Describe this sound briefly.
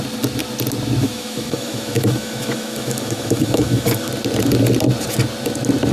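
LEGO-compatible plastic bricks and plates being pressed together by hand: irregular sharp clicks and snaps as studs seat, with quieter handling noise in between.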